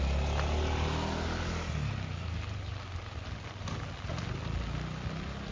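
A motor vehicle's engine running close by, loudest in the first two seconds and then fading as it moves away, over the steady hiss of falling rain.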